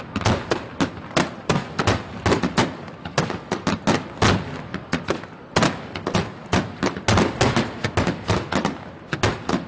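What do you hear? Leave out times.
Starmine fireworks barrage.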